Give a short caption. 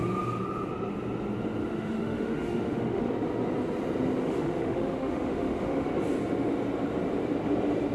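Bombardier R179 subway train accelerating out of the station: its traction motors whine in several tones that rise slowly in pitch over the rumble and clatter of wheels on rail.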